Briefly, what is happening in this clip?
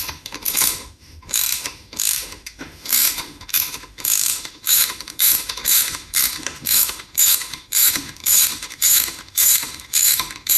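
Ratchet wrench being worked on an engine fastener.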